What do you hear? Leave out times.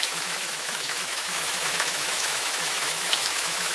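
Steady rain falling.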